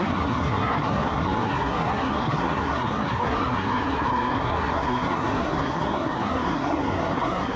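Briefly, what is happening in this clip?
Steady engine and tyre noise heard inside a moving city bus driving through a road tunnel.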